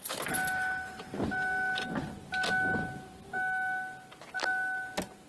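A 2000–2004 Kia Spectra's dashboard warning chime beeping steadily about once a second, six beeps of one steady note. Sharp clicks and knocks fall among the beeps, the loudest about three quarters of the way through.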